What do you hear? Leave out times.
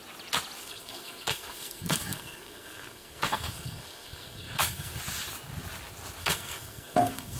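A mattock is swung repeatedly into rooty, brushy ground.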